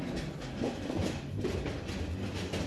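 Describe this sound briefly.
Low rumble with a series of sharp metallic clanks and knocks from a box truck's cargo box as freight is loaded.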